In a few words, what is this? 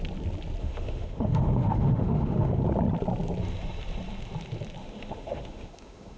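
water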